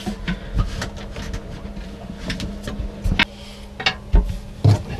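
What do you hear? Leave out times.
Hands and tools working on a Sealand RV toilet's base and back fittings: irregular clicks, taps and knocks of parts being handled.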